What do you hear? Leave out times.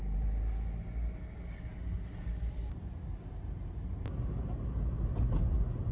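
A few sharp clicks.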